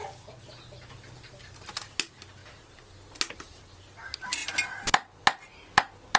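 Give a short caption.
Cleaver chopping a whole catfish on a round wooden chopping block.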